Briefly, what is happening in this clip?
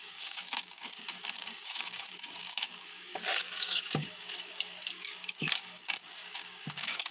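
Water trickling and splashing through the cockle-shell and rock media of a running homemade aquarium top filter, with irregular clinking drips onto the hard shells. A steady low hum runs underneath.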